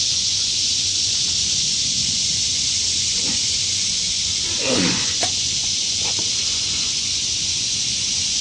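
Steady high-pitched buzzing of insects in summer heat. About four and a half seconds in, a brief sound slides downward in pitch.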